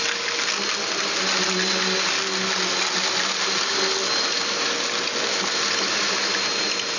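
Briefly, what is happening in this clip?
Insignia bagless upright vacuum cleaner running steadily while sucking sand up from a rug, its motor noise carrying a steady high whine.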